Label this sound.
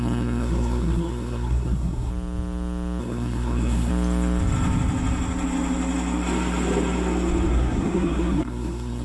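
wood lathe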